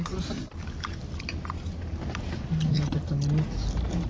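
Low steady rumble of a dust storm heard from inside a vehicle, with irregular sharp ticks of blown sand and grit striking it. A muffled voice is heard briefly at the start and again around three seconds in.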